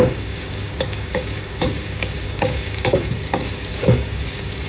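A spatula stirring and turning chopped banana stem in a pan, knocking and scraping against the pan every half second to a second over a faint steady sizzle. The first knock, just after the start, is the loudest.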